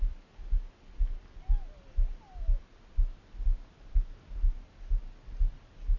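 Footsteps on a wooden boardwalk, heard as dull low thuds at a steady walking pace of about two a second.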